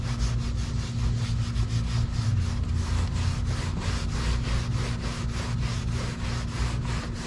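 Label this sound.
cloth rubbing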